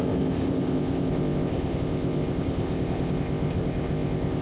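Steady low drone of an airliner's engines heard inside the passenger cabin as the plane climbs after takeoff.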